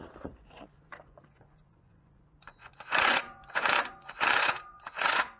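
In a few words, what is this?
impact wrench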